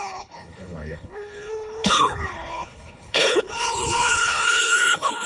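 A baby crying hard: three long wailing cries, the last held for about a second and a half, broken in the middle by two short harsh bursts of breath.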